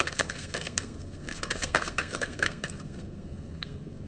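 Tarot deck being shuffled by hand: a quick run of card flicks and clicks that thins out about three seconds in.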